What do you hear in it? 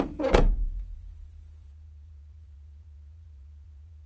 Sound effects > Animals
Cat-flap 1
Subject : A cat flap. it's in between two other doors/cat flaps the cats need to go though. Date YMD : 2025 September 04 Location : Gergueil 21410 Bourgogne-Franche-Comté Côte-d'Or France. Hardware : DJI Mic 3 TX. Onboard recorder "Original" / raw mode. Weather : Processing : Trimmed and normalised in Audacity.
omni, pet-door